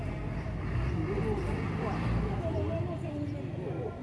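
A heavy vehicle's engine running close by, a low sound that swells just after the start and eases off about three seconds in, with people talking in the background.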